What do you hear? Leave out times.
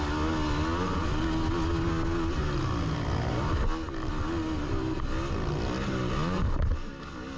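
Motocross bike engines revving, their pitch rising and falling again and again with throttle and gear changes, with more than one engine heard at once at times.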